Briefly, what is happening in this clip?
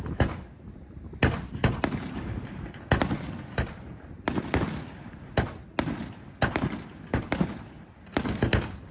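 Professional display fireworks.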